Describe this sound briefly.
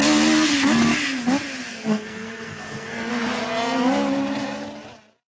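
Race car's engine revving hard as it powers out of a slalom hairpin, tyres squealing.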